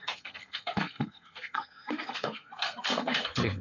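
Goat's hooves clicking and clattering irregularly on slatted bamboo as it is led down from a raised pen, with a louder clatter about three seconds in.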